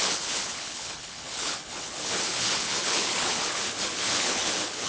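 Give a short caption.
Thin plastic packaging wrap crinkling and rustling as it is pulled off a new upright vacuum cleaner.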